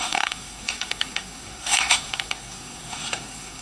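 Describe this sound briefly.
Handling noise of a hot glue gun and a small crocheted piece in the fingers.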